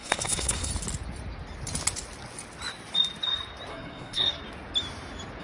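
Two dogs scuffling and pawing at a metal garden fence, with a few quick rattling scrapes in the first half. Several short, high-pitched chirps follow in the second half.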